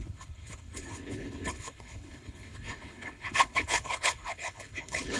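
Mostly near silence, with faint rubbing and a run of soft scratchy ticks in the second half as collage paper is handled.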